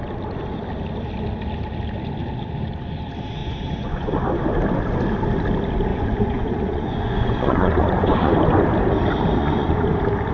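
Underwater ambience: a steady low rush of water with scuba divers' exhaled bubbles gurgling up from their regulators, in denser bursts about four and about seven and a half seconds in.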